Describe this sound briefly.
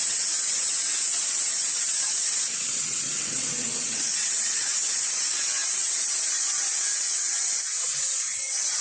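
Handheld angle grinder with a cut-off disc slicing through a steel sheet.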